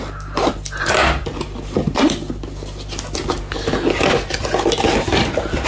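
Cardboard box of a plastic model kit being opened and its contents handled: a few separate knocks and scrapes, then about a second of rustling near the end.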